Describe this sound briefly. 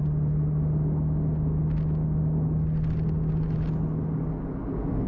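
Car engine and tyres at highway speed, heard from inside the cabin: a loud, steady drone with a low hum. A few brief knocks or clicks sound over it.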